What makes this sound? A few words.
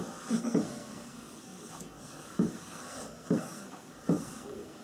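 paintbrush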